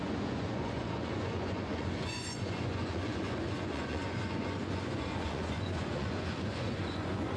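Freight cars of a long mixed freight train rolling past close by, making a steady loud rumble and rattle of wheels on rail. A brief high-pitched squeal comes about two seconds in.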